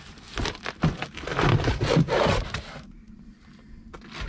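Cardboard shipping box and plastic wrap being handled, rubbing and scraping in a run of irregular scrapes over the first three seconds, then quieter.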